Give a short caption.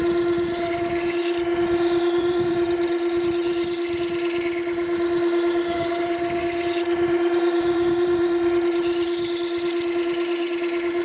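Makita 9820 electric water stone sharpener running with a steady motor hum. A plane iron held in a jig is ground on its 120-grit coarse wheel, rough grinding the bevel back toward 25 degrees.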